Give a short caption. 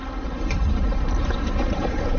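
Wind buffeting the microphone, with seawater washing and splashing against the breakwater boulders.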